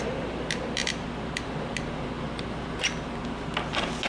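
A few faint, irregular clicks and ticks from a hot glue gun as glue is laid along a binder's spine, over quiet room tone.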